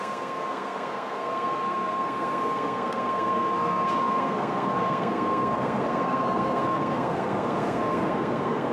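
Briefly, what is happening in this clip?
N700-series Tokaido Shinkansen train running alongside the platform, a steady rumble with a thin steady electric whine.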